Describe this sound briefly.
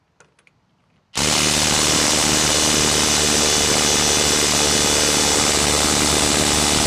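DeWalt DCF850 cordless impact driver hammering on a lug nut in four runs.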